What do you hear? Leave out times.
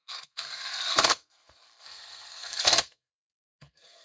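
Cordless power driver running in three machine screws, one after another: each run is a short whirr that rises in pitch and ends in a brief rattle of sharp clicks as the screw seats.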